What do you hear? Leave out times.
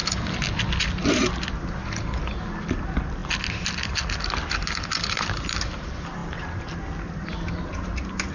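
Kittens crunching dry cat kibble: a rapid, irregular run of small crisp crunches.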